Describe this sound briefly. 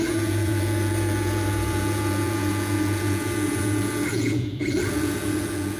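Stepper motors driving the table of a 1965 Deckel FP1 mill converted to CNC: a steady mechanical hum with a high whine.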